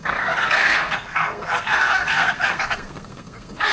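Hyacinth macaws calling loudly: a run of squawks starting shortly after the beginning and lasting about two and a half seconds, then one short squawk near the end.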